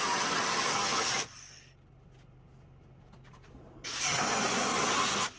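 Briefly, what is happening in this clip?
Angle grinder stripping rust and old paint off a steel pickup tailgate, run in long loud passes with short breaks between them.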